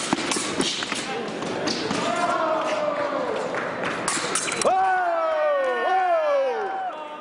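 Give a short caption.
Sabre fencing: sharp clicks of blades meeting and thuds of stamping footwork on the piste, over the chatter of a large hall.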